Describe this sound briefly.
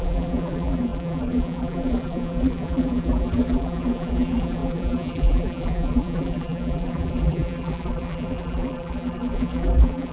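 Zentralbahn HGe 4/4 II electric locomotive giving off a steady electrical hum from its traction equipment over a low rumble.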